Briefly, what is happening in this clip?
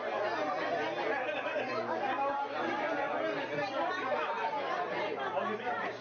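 Many people chatting at once: steady overlapping voices of a gathered group, with no single voice standing out.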